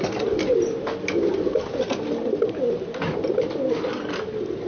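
Many domestic pigeons cooing together, their overlapping coos going on without a break, with scattered sharp clicks and knocks.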